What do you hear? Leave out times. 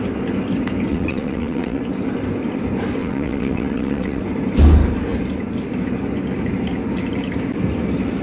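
Steady water ambience, running and trickling.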